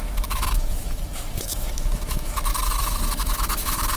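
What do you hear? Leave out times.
Graphite pencil scratching and scraping across drawing paper in quick shading strokes.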